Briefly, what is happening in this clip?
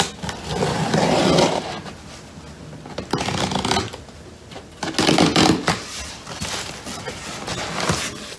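Knife blade slicing through packing tape on a cardboard box, with tape tearing and cardboard scraping in irregular bursts.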